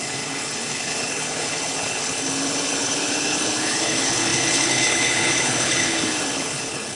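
Ford Taurus engine revved gently by hand at the cable-operated throttle body. Its pitch and loudness rise slowly over a few seconds, hold briefly, then fall back toward idle near the end.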